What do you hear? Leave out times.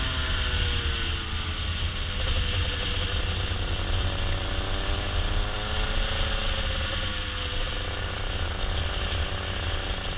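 Racing go-kart engine at full race pace, heard from on board: its pitch climbs as the revs rise along the straights and drops off into the corners, several times over. A steady low rumble of wind and vibration runs underneath.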